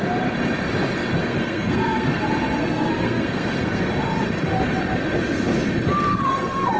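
Freight train of tank cars rolling past close by: a steady rumble of steel wheels on the rails, with thin, wavering wheel squeals that come and go, the strongest about six seconds in.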